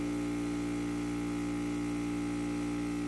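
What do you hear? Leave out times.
Craftsman air compressor running steadily: its electric motor and piston pump giving a steady, loud hum with one strong tone.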